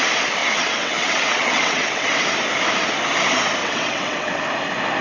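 Thameslink Class 700 electric multiple unit thundering through the platform at speed close by: a loud, steady rush of wheel and air noise with a faint steady high whine.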